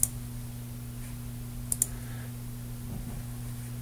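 Two computer mouse clicks, one just after the start and one about two seconds in, each a quick press-and-release pair, over a steady low hum.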